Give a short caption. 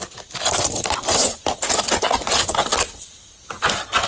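Glossy slime being squished and stretched by hand.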